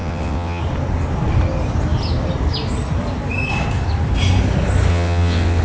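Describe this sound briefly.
Birds chirping in many short calls from the street trees over a steady low rumble of city street noise.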